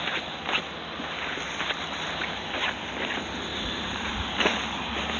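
Soft footsteps through the garden over dry grass, a handful of light steps.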